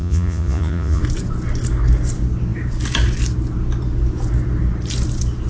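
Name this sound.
puppy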